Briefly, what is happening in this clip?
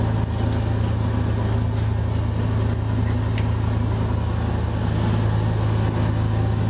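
Fishing boat's engine running steadily under way, a constant low drone, with the wash of choppy sea against the hull.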